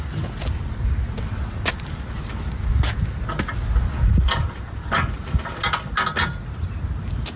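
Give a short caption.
Wind buffeting the microphone, with scattered metallic clanks and rattles as a dirt bike is pushed up the ramp of a Mototote M3 hitch carrier and settles into its wheel chock.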